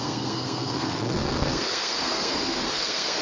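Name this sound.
car engine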